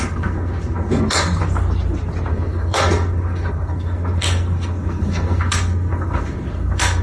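Single hand claps, six of them about every second and a half, each a sharp crack. They are the cue signals in a tic-simulation exercise, each telling participants to touch their pinky.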